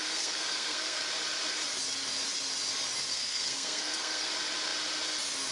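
Table saw running and ripping pine bed slats lengthwise: a steady motor and blade noise whose pitch sags slightly now and then as the blade takes the wood.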